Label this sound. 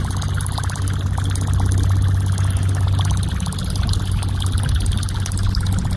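water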